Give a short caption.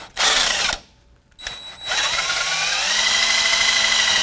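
Cordless DeWalt drill boring out a pilot hole to 1/2 inch through a steel bumper bracket and the truck's frame horn. It comes in short trigger pulls, each motor whine rising as it spins up.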